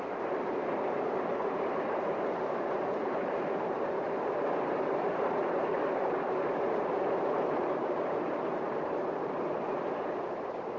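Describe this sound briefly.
Steady drone of the Supermarine Stranraer flying boat's twin Wright Cyclone radial engines, muffled and thin on an old film soundtrack.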